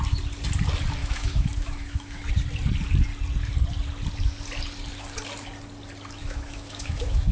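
Gentle splashing and trickling of swimming-pool water as legs move in it and a swimmer paddles close by, with irregular low rumbling bumps that die down about halfway through.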